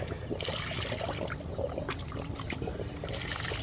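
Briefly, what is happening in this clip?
Insects chirring in a steady high trill throughout.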